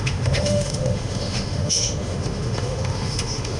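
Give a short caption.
Domestic pigeons cooing faintly over a steady low background rumble.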